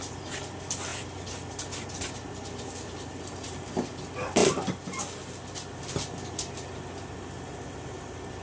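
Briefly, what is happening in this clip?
Light scrapes and taps of hands and a plastic cutting board as shredded cheese and chives are pushed into a glass bowl of flour.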